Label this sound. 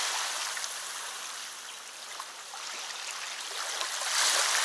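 waves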